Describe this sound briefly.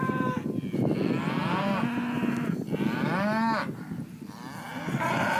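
Cattle mooing: four drawn-out calls one after another, some rising and falling in pitch, over a constant low noise.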